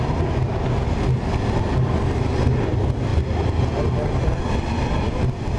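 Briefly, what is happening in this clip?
Steady low rumble of railway station platform ambience, unchanging throughout.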